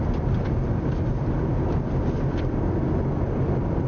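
Car driving along a street, heard from inside the cabin: a steady low rumble of engine and road noise.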